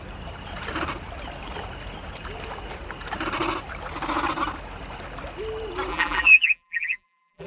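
Short animal calls from a feathered dinosaur, repeating roughly once a second over a faint forest background, with a few short high chirps about six seconds in; then the sound cuts out to near silence.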